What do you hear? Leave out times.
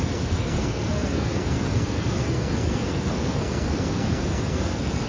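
Waterfall pouring down a rock face into its plunge pool: a steady, unbroken rush of falling water.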